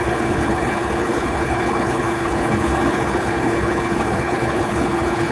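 KitchenAid stand mixer running steadily on low speed, its motor humming evenly as the beater turns through thick cream-cheese batter.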